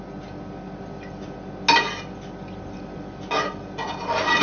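Metal spoon stirring tur dal and water in an aluminium pot, scraping and clinking against the pot in a few separate strokes, the busiest near the end.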